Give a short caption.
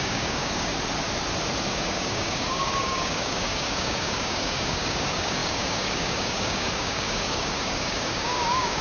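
Steady rushing of the Shaki waterfall and the river below it: an even, unbroken roar of falling water.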